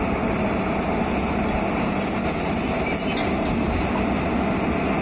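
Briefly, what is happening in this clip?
Electric locomotive rolling slowly up to a BOXN wagon for coupling.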